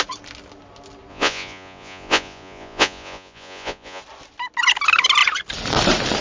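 Clear plastic wrapping crinkling and rustling as it is pulled off a rolled foam mattress: a few sharp separate crackles at first, then denser rustling from about four and a half seconds in.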